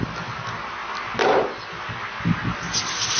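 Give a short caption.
Fingers rubbing and scrunching hair against the scalp close to the microphone: a crackly, scratchy rustle that comes and goes in bouts.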